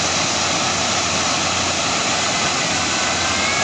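A sand dredger's discharge pipe jetting a continuous stream of sand-and-water slurry high into the air, a steady rushing noise that does not let up.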